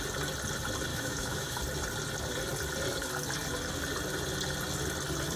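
Kitchen faucet running into the sink with a steady rush of water, left open to flush bleach-treated water out of the plumbing after the well has been shock-chlorinated.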